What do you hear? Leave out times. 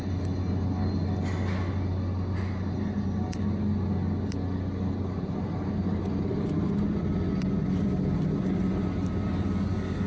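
Heavy-lift helicopter flying with a load slung on a long cable, heard as a steady low rotor and engine rumble.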